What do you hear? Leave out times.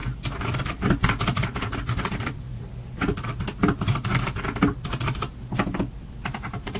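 Rapid, irregular tapping clicks like typing, continuing throughout, over a low steady hum.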